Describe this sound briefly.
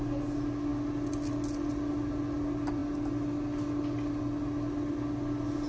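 Air fryer running, its fan giving a steady, even hum on one constant tone, with a few faint light clicks over it.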